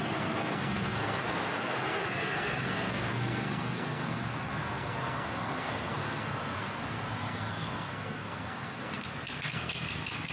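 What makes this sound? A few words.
hand tool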